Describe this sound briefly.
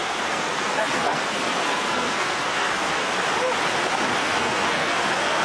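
Fast, shallow river water rushing over rapids, a loud, steady, even roar of whitewater.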